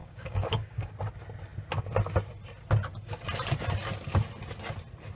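Light rustling and scattered small clicks and taps of hands handling small craft items and their packaging.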